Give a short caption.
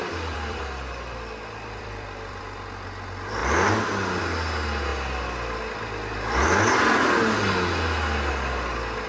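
GM 3.0 L Duramax inline-six turbodiesel free-revved in eight short blips, each rising and falling in pitch with a high turbo whistle sweeping along.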